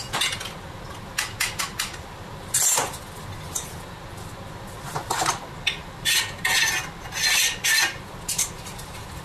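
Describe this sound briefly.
Pressed-steel parts of a vintage Tonka toy tractor clinking and scraping against each other as they are handled and fitted together: a string of light metallic clicks and rattles.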